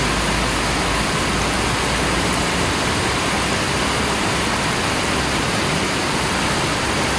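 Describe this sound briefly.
A shallow river flowing over boulders and stones: a steady, unbroken rush of water.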